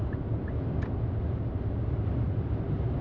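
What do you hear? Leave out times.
Steady road and wind noise inside the cabin of a Nissan Sakura electric kei car cruising at about 120 km/h, with a deep tyre rumble underneath.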